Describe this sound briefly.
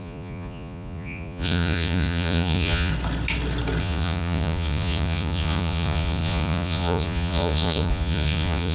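Kitchen tap running onto cherries in a small stainless-steel mesh basket, splashing into the sink with many small splashes.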